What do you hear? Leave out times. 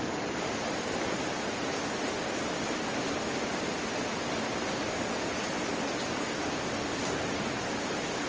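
Steady monsoon rain pouring down at night, an even hiss that does not let up.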